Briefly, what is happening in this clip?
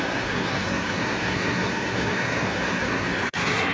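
Muddy flash-flood river rushing through a gorge: a steady, loud noise of water.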